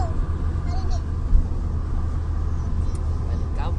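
Steady low hum of engine and tyre noise inside a moving car's cabin.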